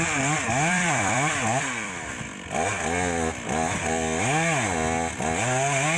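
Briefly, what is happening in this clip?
Two-stroke chainsaw at full throttle cutting into the trunk of a large conifer, its pitch rising and sagging as the chain bites.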